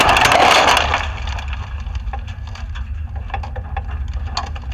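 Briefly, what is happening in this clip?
Irregular clicks, knocks and rattles around an overturned sprint car, over a steady low rumble.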